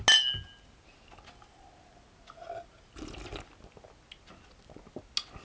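Two glass beer glasses clinking together once in a toast, a sharp clink with a short bright ring that fades within about half a second.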